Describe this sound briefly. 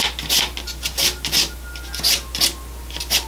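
Stick of vine charcoal scraping across gesso-textured paper in short strokes, a quick irregular run of dry scratches.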